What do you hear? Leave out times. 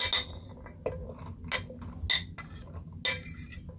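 Metal spoon clinking against a plate while pomegranate seeds are spooned into a plastic blender cup.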